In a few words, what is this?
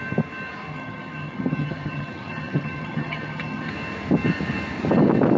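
passenger train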